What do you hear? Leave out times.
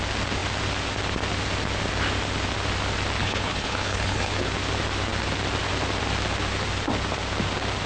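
Steady hiss and faint crackle of an old film soundtrack over a low hum.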